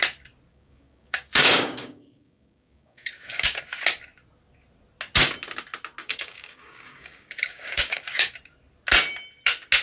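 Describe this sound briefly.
Hard plastic toy guns handled on a tabletop.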